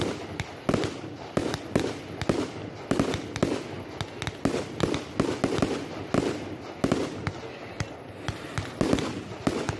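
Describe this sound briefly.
Fireworks display.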